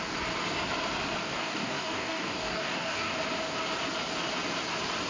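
Steady machine noise with a faint, unchanging hum running through it.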